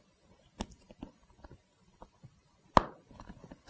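Scattered clicks and knocks as the J-clip on the bottom edge of a leather seat cover is worked onto the seat frame by hand and with a flathead screwdriver, with one sharp, loud knock about three seconds in.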